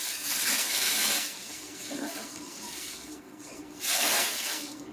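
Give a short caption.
Plastic packing wrap rustling and crinkling as it is handled and pulled out from inside an automatic litter box: a long rustle.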